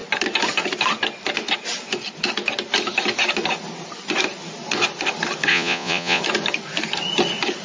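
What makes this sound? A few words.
spoon stirring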